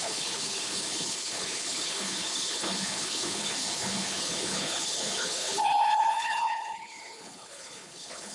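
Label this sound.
steam locomotive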